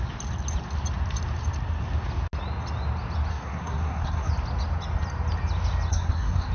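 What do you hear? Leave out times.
Footsteps walking on a grass path, with a steady low rumble on the microphone.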